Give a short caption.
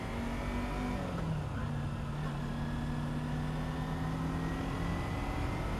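Kawasaki Ninja 250R's parallel-twin engine under way.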